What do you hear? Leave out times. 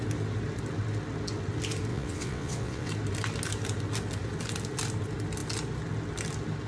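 Stir-fry vegetables and chicken sizzling in a frying pan, with scattered sharp pops and crackles over a steady low hum.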